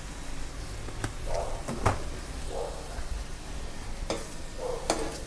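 A metal ladle stirring a simmering sauce in a stone-coated nonstick wok, knocking against the pan several times, with soft scraping between the knocks over the sizzle of the sauce.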